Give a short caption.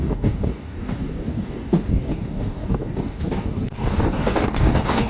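Passenger coaches of an Indian express train rumbling as the train rolls slowly out of a station, heard from the open doorway.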